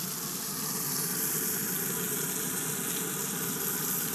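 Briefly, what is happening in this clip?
Frog legs sizzling in grease and butter in a cast-iron skillet, a steady frying hiss over a steady low rumble.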